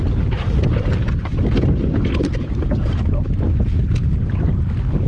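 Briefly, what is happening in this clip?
Wind buffeting the microphone over water rushing and splashing along the hull of a small wooden sailing dinghy under way.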